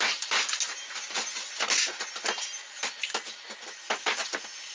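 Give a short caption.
Drywall being broken and pulled off wooden wall studs.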